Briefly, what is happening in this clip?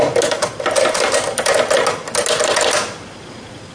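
Keys of an Underwood 300R mechanical adding machine pressed in quick succession, each press giving a sharp clack from the keyboard and number-entry mechanism.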